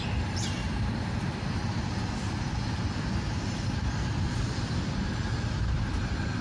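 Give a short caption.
Outdoor city ambience: a steady low hum of distant traffic, with small birds chirping briefly a few times.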